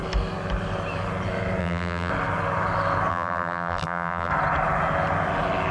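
Powered parachute's engine and propeller running in flight, getting louder to a peak about halfway through and then easing off slightly.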